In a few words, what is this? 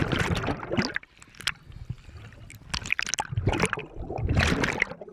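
scuba bubbles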